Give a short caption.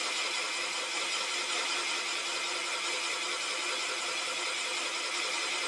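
Serdi valve seat machine's spindle running, turning a 90-degree carbide cutter that bores the cast iron out of a cylinder head's exhaust port to make the press-fit pocket for a hardened exhaust seat insert. It is a loud, steady whine that holds one pitch.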